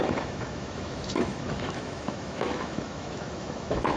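Tennis ball struck back and forth in a rally: four sharp hits roughly a second and a quarter apart, over faint crowd background.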